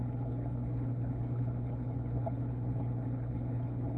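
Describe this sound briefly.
Steady low hum of an aquarium water pump, heard underwater through the camera's housing inside the tank, with a soft even rush of moving water.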